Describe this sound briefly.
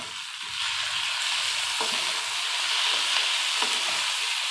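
Freshly washed lemon leaves sizzling in hot oil in a pan with urad dal, garlic and dried red chillies, stirred with a wooden spatula that scrapes and knocks the pan now and then.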